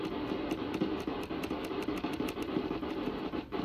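Drake R4B receiver's audio hissing with band static and faint rapid ticks, which stop a little over halfway through. Near the end the audio briefly cuts off as the noise-blanker line is grounded, quieting the IF.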